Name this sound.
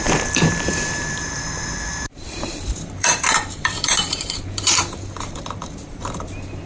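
spoon and bowl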